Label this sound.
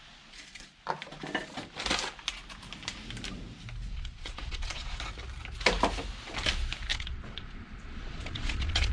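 packaging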